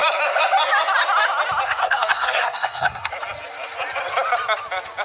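A man laughing: a stream of snickers and chuckles.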